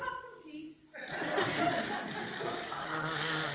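A single voice speaking, then a sudden swell of audience laughter and chatter about a second in that carries on.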